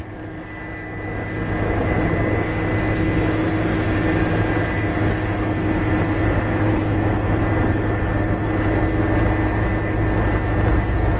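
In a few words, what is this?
helicopter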